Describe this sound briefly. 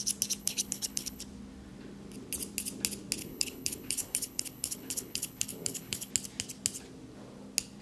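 Thin metal tools clicked and scraped against each other close to the ear as an ASMR trigger.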